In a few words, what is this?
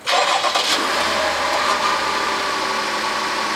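car engine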